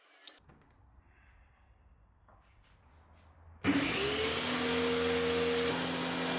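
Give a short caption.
Ryobi circular saw, mounted under a homemade table-saw top, switched on and running at full speed. It cuts a plywood board, its motor pitch dropping slightly under load.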